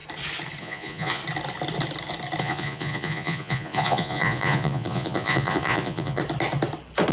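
Small handheld battery whisk running in a glass jar of thick yogurt starter and cream, a steady motor hum and whine with quick irregular clicks as the whisk knocks the jar walls. It stops about a second before the end.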